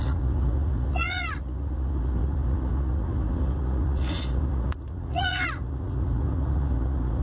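Squeaky, meow-like mouth noises from a man who has just had a molar pulled, each rising then falling in pitch, about one and a half seconds in and again about five and a half seconds in, with short hissy bursts of air before them. Steady road and engine rumble of a moving car underneath.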